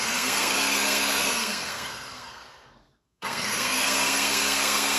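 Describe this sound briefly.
Ninja blender running its automatic blending program in bursts.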